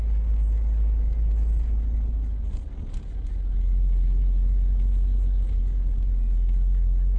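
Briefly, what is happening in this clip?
Low rumble of a moving road vehicle.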